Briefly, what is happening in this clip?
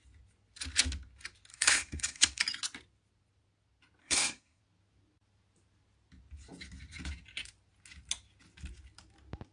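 Hand work inside an opened ThinkPad T61 laptop: irregular scratchy rasps, rustling and small plastic clicks as taped wires and cables are pulled loose around the CPU heatsink.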